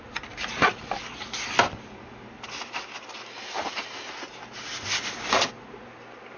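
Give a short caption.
Cardboard box packaging being handled: the flap opened and a styrofoam insert scraped and slid against the cardboard as it is worked out. Irregular rustles and scrapes.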